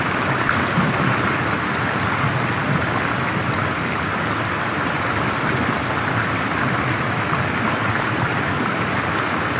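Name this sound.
river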